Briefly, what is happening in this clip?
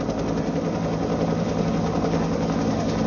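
Helicopters flying overhead, their rotors beating rapidly and evenly.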